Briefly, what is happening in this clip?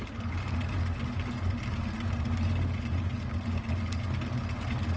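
Steady low rumble of wind and road noise picked up by a bicycle-mounted action camera while riding.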